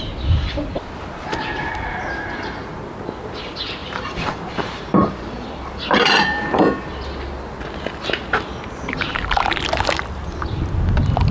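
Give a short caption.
Domestic ducks and chickens calling on and off.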